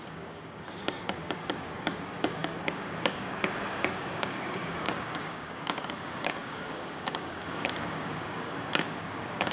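Sharp, irregular clicks and knocks, about two a second, over a steady background hum.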